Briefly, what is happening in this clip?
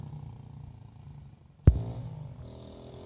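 Mini bike engine revving and running under throttle, its pitch rising and falling as it rides away and back along the road.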